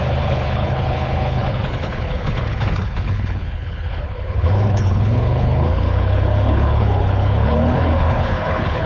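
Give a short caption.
Honda Pioneer 1000-5 side-by-side's parallel-twin engine running under throttle as it drives over sand dunes, heard from the open cab.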